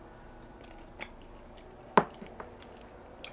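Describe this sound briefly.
Close-miked chewing and mouth sounds of someone eating fried pizza, with scattered small clicks and crackles as pieces of the crust are pulled apart by hand.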